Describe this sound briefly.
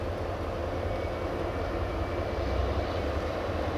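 Siemens ER20 Hercules diesel-electric locomotive running light, its diesel engine a steady low rumble growing louder as it approaches and passes close.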